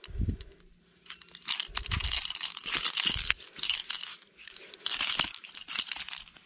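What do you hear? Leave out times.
A landed arowana flopping and thrashing on wet sand, its body slapping and scraping the sand in irregular bursts, with a few dull thuds.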